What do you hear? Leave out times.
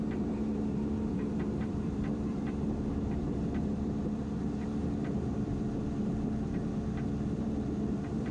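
Outboard motor of a small fishing boat running steadily under way, a constant engine drone with no change in speed.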